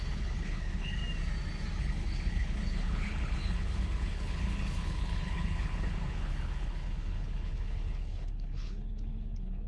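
Steady low rumble of a car engine and street traffic as the car reverses out of a parking spot into a busy road.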